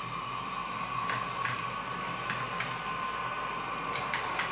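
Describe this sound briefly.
00 gauge model train running: a steady motor whine with a low hum beneath, and the wheels clicking now and then over the track.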